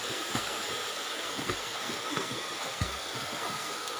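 Water splashing as several people swim through a river pool, over a steady rush of water, with a few soft low thumps.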